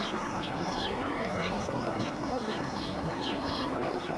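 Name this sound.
bird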